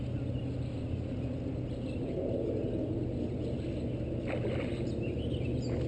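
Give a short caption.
Bass boat's electric trolling motor running with a steady low hum.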